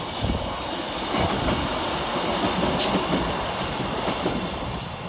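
ScotRail Class 156 Super Sprinter diesel multiple unit passing at speed, a steady rumble of its underfloor diesel engines and wheels on the rails, with one sharp click about three seconds in.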